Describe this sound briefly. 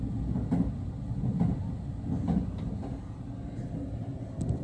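Running noise of a JR 681 series electric limited-express train heard from inside the car's deck.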